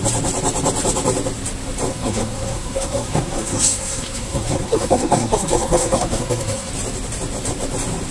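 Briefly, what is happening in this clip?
Fine-tip pen scratching on paper in quick, repeated hatching strokes, shading a drawing.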